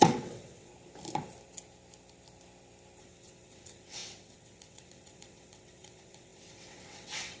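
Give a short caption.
Guinea pig eating fresh leafy greens: irregular crunching and rustling bites.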